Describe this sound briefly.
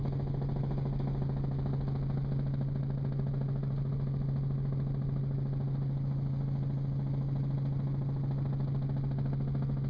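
Robinson R44 Raven II helicopter in cruise flight, heard from inside the cabin. Its six-cylinder piston engine and rotors make a loud, steady drone with a strong low hum that doesn't change.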